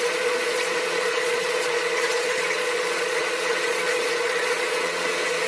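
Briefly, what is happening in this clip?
Steady hum of a running motor, with a constant whine at one pitch that does not change.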